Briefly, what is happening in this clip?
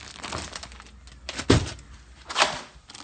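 Zip-top plastic bags full of bait fish crinkling as they are handled in a plastic bucket, with a few dull knocks as the bags shift and bump the bucket.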